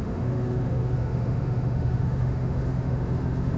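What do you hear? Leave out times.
Coach bus engine heard inside the passenger cabin.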